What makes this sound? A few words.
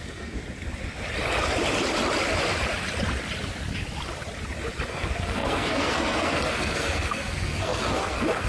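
waves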